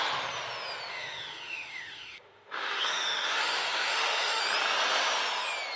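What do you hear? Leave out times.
Electric drill boring into the metal axle nut at the centre of a car's rear drum-brake hub. It runs in several long spells with short stops, and the motor whine rises and falls as the bit loads up and frees.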